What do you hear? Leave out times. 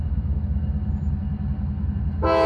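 CSX diesel freight locomotive pulling a long train out very slowly, its engine rumbling low.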